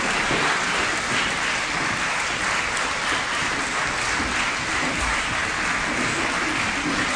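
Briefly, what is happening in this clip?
Concert audience applauding to welcome a choir onto the stage.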